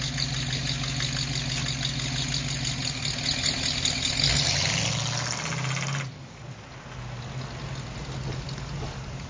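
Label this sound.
car engine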